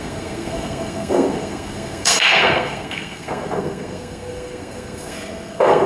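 Nine-ball break shot: the cue ball cracks into the racked pool balls about one and a half seconds in. Lighter clacks of balls colliding follow as the rack spreads, with another sharp knock near the end.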